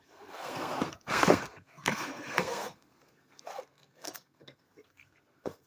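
Cardboard and plastic packaging being handled: the headphone box's inner box, with its clear plastic tray, is slid out of its cardboard sleeve with three scraping, rustling strokes over about three seconds, then a few light taps as it is set down.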